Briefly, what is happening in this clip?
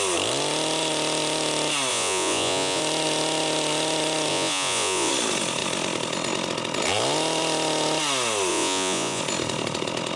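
Holzfforma G255 45cc two-stroke chainsaw, a Stihl MS250 clone, idling and being revved with the bar in the air.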